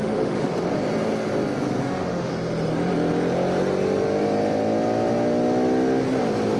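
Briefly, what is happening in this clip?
Bajaj Pulsar RS200's single-cylinder engine under way, its note climbing and falling with the throttle.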